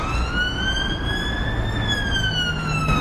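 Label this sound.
ambulance siren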